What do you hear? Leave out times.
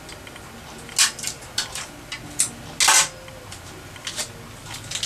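Small shiny plastic blind-bag wrapper crinkling and crackling as it is handled and snipped open with scissors, in short irregular crackles.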